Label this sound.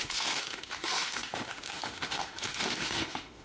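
foil wrapper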